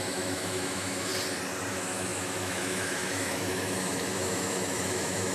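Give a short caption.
Steady whirring hum of a small electric blower motor.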